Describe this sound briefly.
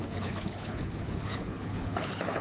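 Caterpillar excavator's diesel engine running steadily under load while its demolition grapple crushes and tears through wood and rusted steel, pulling a fuel tank from the boat's hold. Repeated sharp crunches and clanks sound over the engine hum.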